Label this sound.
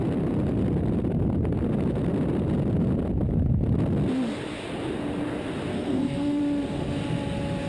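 wind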